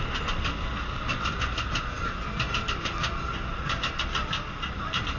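Busy city street ambience: steady traffic rumble under a continuous high-pitched whine, with a run of irregular sharp clicks, the loudest near the end.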